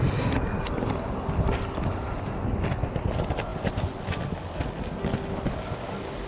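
Thunderstorm rain and wind, with gusts buffeting the microphone, loudest at the start and easing off, and many short knocks and rustles as the camera is carried into a tent.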